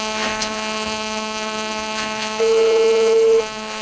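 Telephone ringback tone heard through a phone's speakerphone: one steady beep about a second long, near three seconds in, four seconds after the previous ring, over a steady electrical hum.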